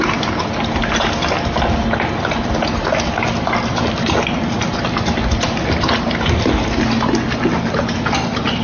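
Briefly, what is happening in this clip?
A boxer and a Rhodesian Ridgeback eating dry kibble, one from a plastic slow-feeder bowl and one from a steel bowl: wet chewing and mouth sounds with many scattered clicks of food against the bowls, over a steady low hum.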